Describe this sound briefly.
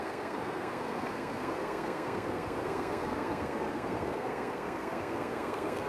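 Ocean surf breaking and washing up a sandy beach: a steady rushing noise that swells and eases gently.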